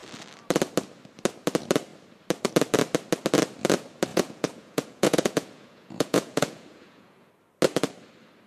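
Aerial fireworks bursting: dense volleys of sharp bangs and crackles in three clusters, thinning to two lone reports near the end as the display dies out.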